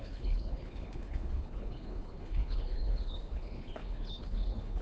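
Forest birds chirping, with many short high calls and a couple of down-sliding whistles about four seconds in, over an intermittent low rumble.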